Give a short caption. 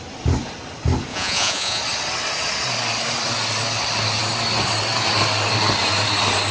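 Hand-held angle grinder with a cup wheel in a vacuum shroud, grinding cured crack filler flush with a concrete floor, with the HEPA dust extractor running on the same hose. A steady grinding noise throughout.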